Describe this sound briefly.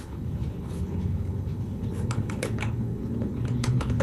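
Scattered metallic clicks and clinks of a 10 mm wrench working the seat bolt on a motorcycle as the bolt is loosened and taken out, over a low steady rumble that slowly grows louder.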